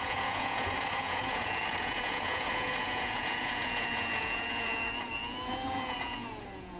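Sujata mixer grinder running at full speed with a steady whine, grinding a small batch of soaked, squeezed soya chunks in its steel jar. Near the end it spins down, its pitch falling as it stops.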